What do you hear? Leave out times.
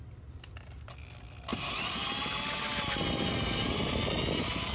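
Electric drill boring into a rusted steel screw head on the face of a brake rotor, to drill it out.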